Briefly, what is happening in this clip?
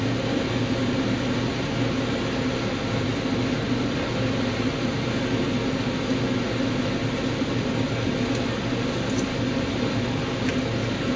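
Steady electric hum of a fan or appliance motor running, even in level throughout, with a few faint clicks scattered through it.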